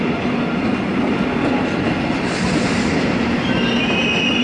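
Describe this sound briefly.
Train running over the tracks, heard from on board.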